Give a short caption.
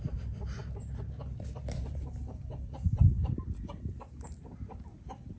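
Newborn puppies making small squeaks and grunts as they crawl, over a low rumble.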